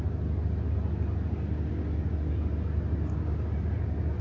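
Steady low rumble of motor-vehicle engine noise, with a faint even hum above it.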